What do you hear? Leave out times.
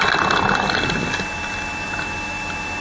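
Homemade screw-cone log splitter, its threaded cone driven by a 5.5 kW electric motor, boring into a log.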